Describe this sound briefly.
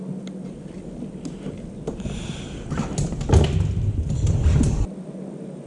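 Small clicks and knocks of hands working fishing line and a crappie jig in a boat.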